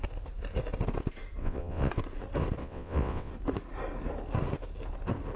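Close-up chewing and crunching of a green-coated sweet ball: a dense, irregular run of small crackles and clicks from the mouth.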